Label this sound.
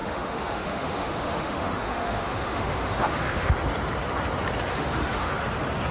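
waterfall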